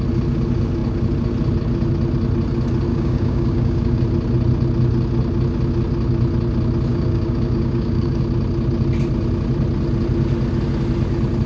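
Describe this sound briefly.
City bus's Mercedes-Benz OM 926 LA six-cylinder turbodiesel idling steadily while the bus stands still, heard from inside the passenger cabin.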